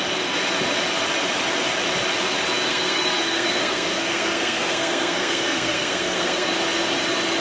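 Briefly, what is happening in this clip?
A 10-inch diamond-blade wet saw running, its blade grinding steadily through a glass wine bottle.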